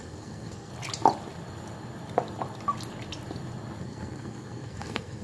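Liquid cream poured from a carton into tomato sauce simmering in a frying pan: a few faint, separate plops and drips over a low, steady background.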